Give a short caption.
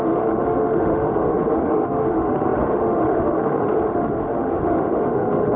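Steady rush of wind over the microphone and road-bike tyres rolling on asphalt, from a bicycle riding fast downhill.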